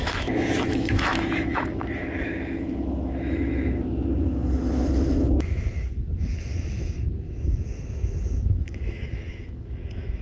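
A person breathing close to the phone's microphone, in soft puffs about a second apart, with footsteps on a gravel trail and a low rumble of wind on the microphone. A low steady hum runs underneath and stops about five and a half seconds in.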